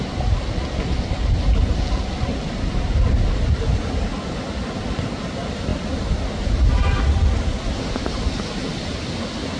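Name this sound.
vehicle engine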